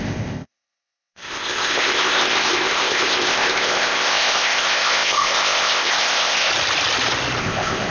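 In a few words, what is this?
engine, waterfall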